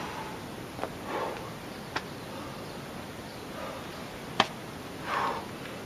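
A bouldering climber's short, hard exhalations of effort, three puffs of breath while hanging on an overhang, with a few sharp taps as his hands and shoes move on the rock; the loudest tap comes near four and a half seconds in.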